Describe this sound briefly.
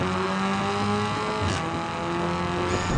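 Performance car engines pulling hard under acceleration, heard from inside the cabin.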